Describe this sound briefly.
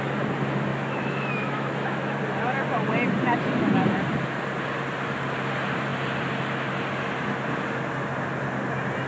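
Ocean surf breaking and washing up the beach: a steady rushing wash.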